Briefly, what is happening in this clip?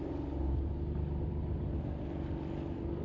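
Fishing boat's engine running steadily under way, a low, even drone.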